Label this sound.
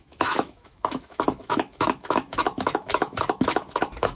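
handwork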